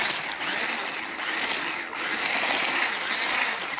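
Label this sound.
hand blender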